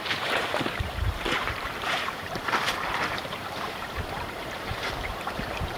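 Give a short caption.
Wood campfire crackling, with scattered sharp pops, over the steady rush of a shallow creek.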